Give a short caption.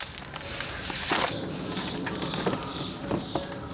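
A large stone rocked and rolled by hand over a metal drypoint plate on sheets of paper and cardboard, pressing a print: crackling and scraping from the sheets under the stone, with scattered knocks.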